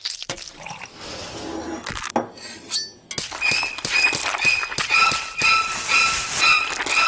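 Kitchen knife clinking and scraping against a glass bowl as chunky guacamole is mixed. In the second half it becomes a quick run of clinks, two to three a second, many with a short high squeak of steel on glass.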